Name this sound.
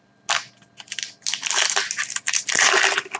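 foil wrapper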